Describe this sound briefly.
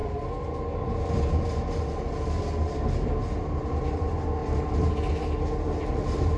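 A Tatra Electric Railway narrow-gauge electric railcar running, heard from inside the passenger compartment.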